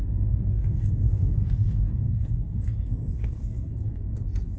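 Steady low rumble of a car being driven, heard from inside the cabin, with a few light clicks and ticks scattered through it.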